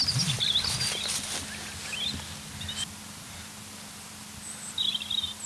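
Small birds chirping in short scattered phrases, with a couple of very high thin notes near the end. Soft footsteps on grass in the first second or so.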